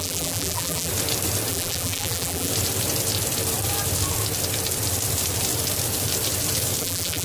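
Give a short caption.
Steady crackly hiss over a low hum.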